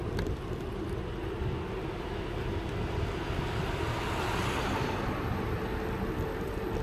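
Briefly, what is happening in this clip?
Wind rumbling on an action camera's microphone while riding an e-bike through city streets, with a steady low hum underneath.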